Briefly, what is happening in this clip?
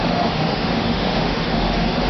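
Siberian kitten purring steadily.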